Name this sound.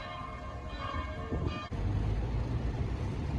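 church bell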